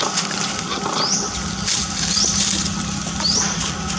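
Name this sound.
animal chirp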